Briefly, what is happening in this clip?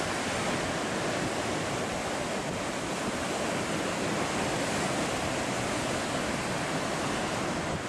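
Ocean surf breaking: a steady, unbroken roar of rushing white water.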